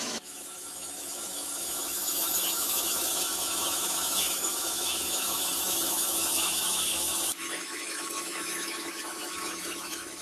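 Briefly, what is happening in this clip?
Metal lathe running while the cutting tool turns down a steel bolt, the tool shaving metal off the spinning work.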